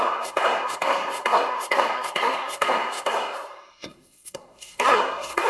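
Hammer blows driving a crankshaft out of a two-stroke engine's case half, about three ringing metallic strikes a second. They pause briefly a little after the middle, then resume.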